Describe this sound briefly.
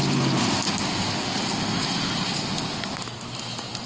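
A car passing on the street.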